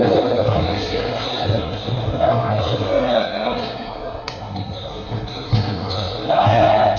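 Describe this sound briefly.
A basketball being dribbled on a hardwood court, with repeated low bounces, in an echoing sports hall, with players' and bench voices calling out over it.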